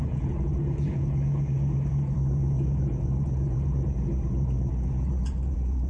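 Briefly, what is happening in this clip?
A 1979 Pontiac Firebird's V8 engine heard from inside the cabin while driving, with a steady low rumble.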